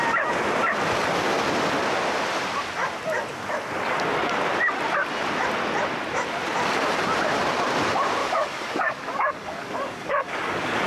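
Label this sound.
surf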